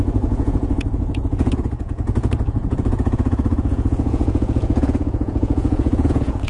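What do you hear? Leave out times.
Kawasaki KLR 650's single-cylinder four-stroke engine running at low revs on a dirt trail.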